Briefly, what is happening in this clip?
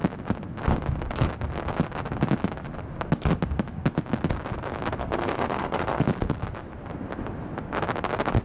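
Fireworks bursting in quick succession.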